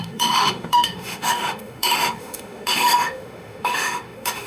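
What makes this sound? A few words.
spoon on pot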